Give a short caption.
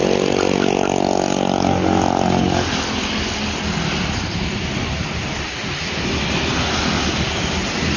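Road traffic.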